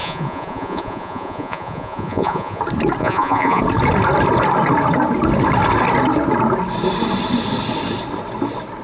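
Scuba regulator breathing heard underwater: a long exhalation of bubbles that rumbles and gurgles through the middle, then a hissing inhalation through the regulator near the end. The sound cuts off suddenly just before the end.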